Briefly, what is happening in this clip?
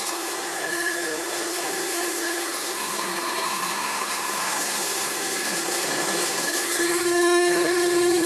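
Oreck XL Pro Plus upright vacuum cleaner running with a steady motor whine as it is pushed back and forth over carpet, sucking up scattered sand and debris, with occasional faint ticks.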